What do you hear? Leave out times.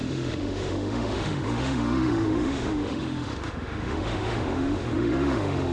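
Dirt bike engine on the move, its pitch rising and falling continually as the throttle is opened and rolled off. It never drops to idle and never cuts out.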